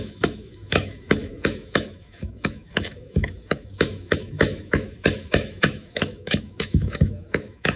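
A metal spoon mixing and mashing soft cake in a bowl, clicking against the bowl about three to four times a second.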